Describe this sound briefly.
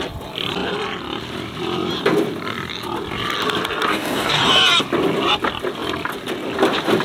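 A group of Iberian pigs grunting and squealing while crowded at a feeder.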